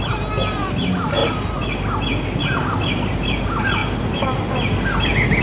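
Birds calling in the morning: a short high chirp repeated about twice a second, mixed with lower falling whistles. A denser twittering starts near the end. A steady low hiss lies underneath.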